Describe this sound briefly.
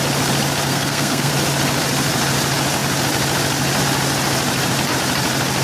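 A small tractor's engine running steadily, driving a corn sheller as cobs are fed in, with a continuous hissing rattle from the machine over the low engine hum.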